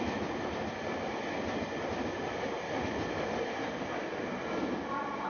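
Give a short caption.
An electric locomotive hauls an unpowered Tobu 500 series Revaty trainset through a station: a steady run of wheels on rail.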